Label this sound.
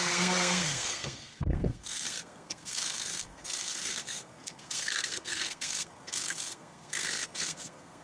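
sander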